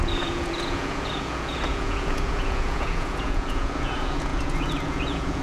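Outdoor ambience: small birds chirping in short, repeated calls over a steady low hum and rumble.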